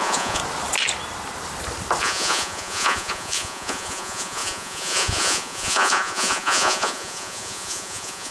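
Tie-down straps being threaded through their buckles and pulled tight against a paddle board on a roof rack: scattered sharp clicks and knocks with rustling of strap webbing, the loudest click about five and a half seconds in.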